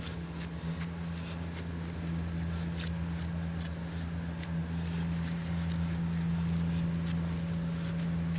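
Short scratchy scuffs, a few each second, like footsteps on a gritty, leaf-strewn path, over a steady low hum.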